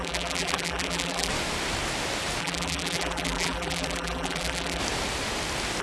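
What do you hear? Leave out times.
A steady, even hiss with a few faint scattered ticks, much like light rain.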